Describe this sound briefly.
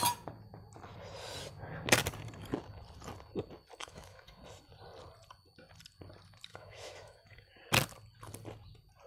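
A person chewing and crunching food in irregular bites, several crisp crunches standing out above the rest, from a dry papad (lentil wafer) eaten with rice and meat.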